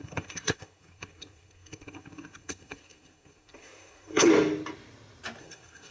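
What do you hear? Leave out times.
A screwdriver working the screw terminals of a metal-cased switching power supply as wires are fastened in: faint, scattered clicks and light scrapes.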